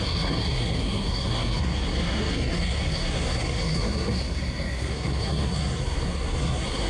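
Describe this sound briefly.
A fishing boat's engine running with a steady, unbroken drone.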